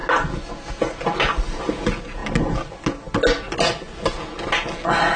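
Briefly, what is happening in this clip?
Irregular knocks, clicks and rustling from objects being handled and set down at a workbench.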